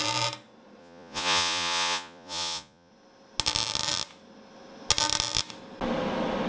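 MIG welder arc striking in five short bursts, each a loud crackling hiss of under a second with short quiet gaps between: stitch welds joining a square steel tube to a steel ammo-can lid. A steady hum takes over near the end.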